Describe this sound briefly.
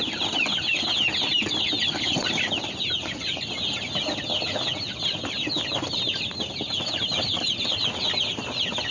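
A large flock of young chicks peeping in chorus: many short, high, falling peeps overlapping without pause.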